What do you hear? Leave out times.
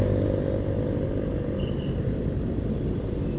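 Motorcycle riding: steady engine and road noise from the bike carrying the camera.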